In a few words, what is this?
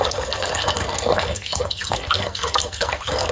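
water tap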